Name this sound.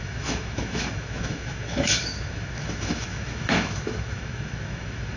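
cat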